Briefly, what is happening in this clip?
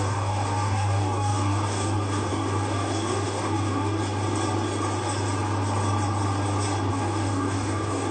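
Electric meat grinder running steadily with a deep motor hum as it grinds macarons and ice cream through its cutting plate.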